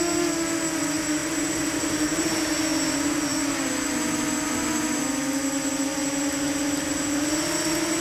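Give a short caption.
Motor and propeller of a radio-controlled model aircraft, heard from its onboard camera.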